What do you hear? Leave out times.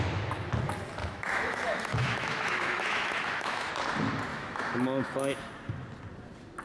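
Table tennis rallies: the ball clicking off the bats and the table in quick alternating strokes, in a large sports hall.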